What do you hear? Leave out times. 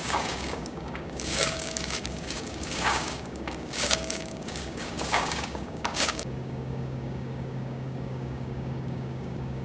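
Kitchen knife slicing Korean radish into matchsticks on a plastic cutting board.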